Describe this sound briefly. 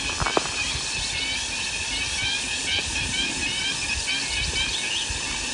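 Countryside ambience of birds and insects.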